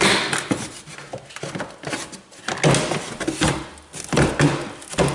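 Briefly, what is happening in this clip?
Chevy Cavalier's plastic windshield cowl panel being worked loose and lifted up over the wiper shaft: a series of irregular knocks, thunks and plastic clatters.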